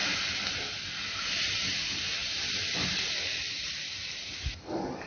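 Very hot oil poured onto a heap of flour in a steel plate, sizzling and hissing steadily as it soaks in, dying away about four and a half seconds in.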